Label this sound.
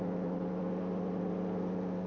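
aircraft engine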